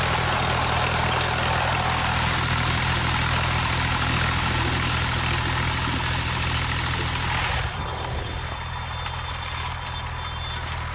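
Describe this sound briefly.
Steady engine-like idling drone, low and even.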